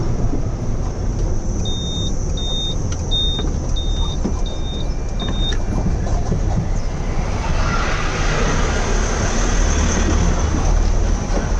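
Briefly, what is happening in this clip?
Truck cab interior.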